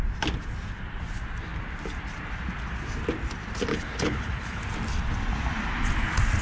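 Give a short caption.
Scattered clicks, clinks and knocks of a plastic spill-free coolant funnel and its yellow adapter being handled and fitted onto a car's radiator filler neck.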